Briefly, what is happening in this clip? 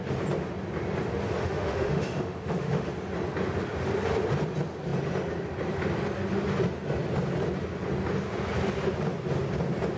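Covered hopper cars of a freight grain train rolling steadily past close by: a continuous rumble of steel wheels on rail, with repeated clicks as the wheels cross rail joints.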